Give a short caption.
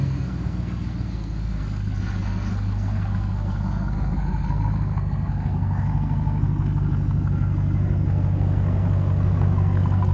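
Ram 1500 5.7 L Hemi V8 with a muffler delete, factory resonators kept, running through its exhaust.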